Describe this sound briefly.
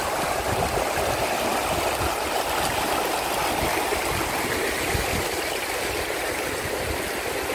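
Shallow rocky mountain stream running over stones: a steady rush of water.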